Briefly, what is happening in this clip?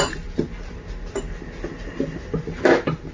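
Scattered light metallic clicks and scrapes of a flat-blade screwdriver turning an idle mixture screw into a Holley double-pumper carburetor.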